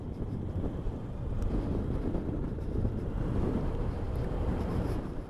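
A motorcycle riding along at steady speed, with wind buffeting the microphone in a loud low rumble over the engine.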